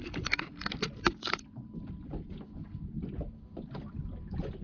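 Water slapping and lapping against the hull of a small drifting boat, with wind on the microphone. A quick run of sharp clicks and knocks comes in the first second and a half.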